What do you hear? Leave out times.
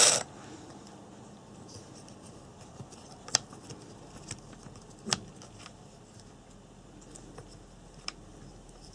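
Hands handling an RC car's ESC wiring and bullet connectors.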